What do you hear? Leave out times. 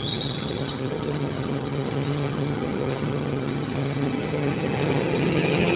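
Steady rain falling.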